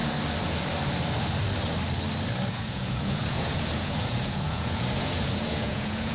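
Several demolition derby car engines running and revving at once, loud and continuous.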